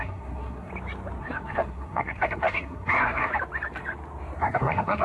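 Young African geese giving short honking calls while they feed, with one longer call about two and a half seconds in and a quick run of calls near the end.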